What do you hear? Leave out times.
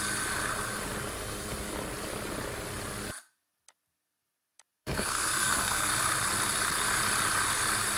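Helicopter engine and rotor noise heard from aboard the aircraft, steady and loud.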